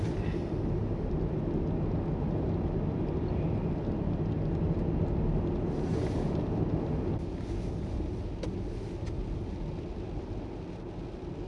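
Steady low rumble of vehicles driving on a snow-covered highway, a little quieter from about halfway through.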